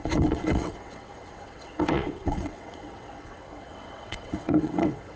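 Handling noises of fishing line and a hook being worked by hand on a tabletop: three short clusters of light knocks and rustles, with one sharp click about two seconds in.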